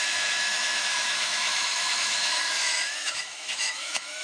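Cordless drill spinning a carbon steel wire wheel brush against an aluminum boat propeller, scrubbing the metal clean. The motor's whine holds steady, then slows about three seconds in, followed by a few scrapes and a short second burst that stops suddenly at the end.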